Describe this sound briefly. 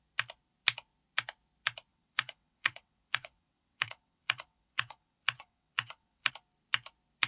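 Mechanical keyboard with Cherry MX Black Clear-Top linear switches, MT3-profile PBT keycaps, an FR4 plate and an aluminium case, typed on fast in a steady run of key clacks.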